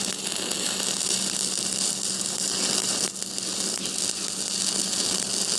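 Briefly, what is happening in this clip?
A steady hum with a light hiss.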